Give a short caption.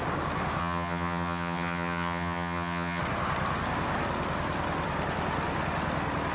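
Light aircraft's piston engine and propeller droning steadily, with a faint wavering higher tone over it.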